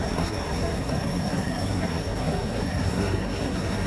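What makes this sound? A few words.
freight train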